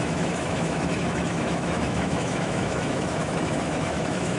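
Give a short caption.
Diesel engine of a Billard T75 narrow-gauge locotractor, heard from inside its cab while the locomotive runs along the track, with rail running noise. The engine note drops and rises a few times as the throttle changes.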